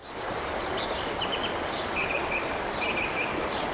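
Forest ambience: small birds chirping and trilling in short high calls over a steady rush of background noise, fading in at the start.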